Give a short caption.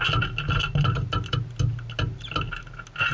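Galahs pecking at seed on a hard surface right beside the microphone: rapid, irregular tapping and cracking.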